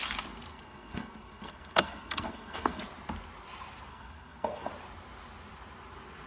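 Plastic sleeve rustling briefly as a small plastic camera is slid out of it, then several light clicks and knocks as the camera is handled and set down on a tabletop, the sharpest about two seconds in.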